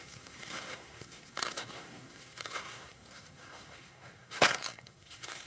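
A wet, grainy red-dirt block crunching and crumbling as hands crush it in muddy water. Two sharp crunches stand out, the loudest about three-quarters of the way through.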